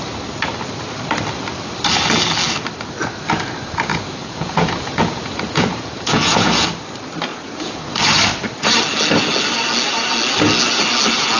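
Clicks and knocks from the plastic housing of a Simplex horn strobe being handled and fitted. Several rasping bursts of a screw being driven into the mounting, the longest near the end, as the screw head strips.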